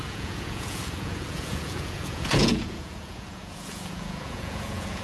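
The steel driver's door of a Force Traveller van is slammed shut once, a single sharp bang about two and a half seconds in.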